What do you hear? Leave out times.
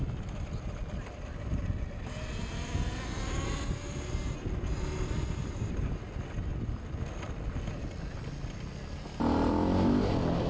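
Single-cylinder four-stroke 400 cc engine of a KTM 400 EXC enduro motorcycle running on a trail ride, its pitch rising and falling repeatedly as the throttle is opened and closed.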